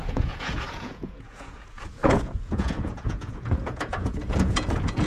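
Sheep hooves clattering and knocking on a livestock trailer floor as the flock crowds out of the trailer, in quick irregular steps, with one louder clatter about two seconds in.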